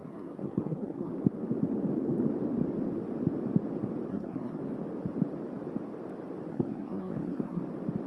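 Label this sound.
rain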